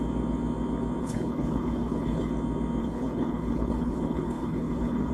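Steady low room hum with a short click at the start and a few faint ticks.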